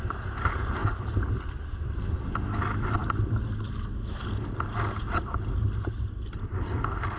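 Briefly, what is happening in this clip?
Kayak on choppy water: water splashing and slapping against the hull and paddle, over a steady rumble of wind on the microphone.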